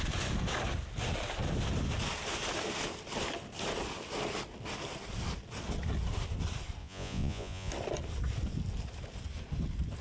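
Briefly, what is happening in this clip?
Black plastic garbage bag crinkling and rustling as it is gripped and handled, with gusty wind buffeting the microphone.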